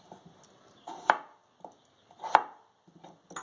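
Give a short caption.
Broad-bladed knife chopping a peeled potato into chunks on a wooden chopping board.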